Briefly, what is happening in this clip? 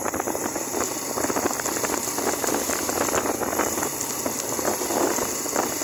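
Suzuki GN125 motorcycle under way, its single-cylinder four-stroke engine running steadily beneath a constant rush of wind over the microphone.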